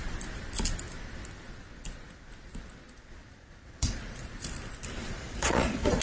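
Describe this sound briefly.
Lock pick and tension wrench working inside an M&C Color (Oxloc-branded) high-security cylinder: faint, irregular metal clicks and light scraping as the pins and sliders are probed and set, with a few louder clicks spread through.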